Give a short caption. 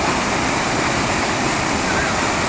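Small rain-swollen stream rushing and splashing over rocks: a steady, unbroken wash of water noise.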